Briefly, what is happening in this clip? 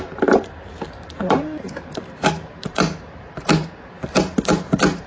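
Clear hard-plastic storage bin handled by hand.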